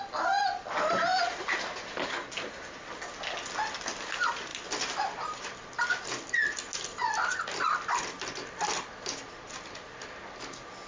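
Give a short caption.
Miniature pinscher mix puppy whining.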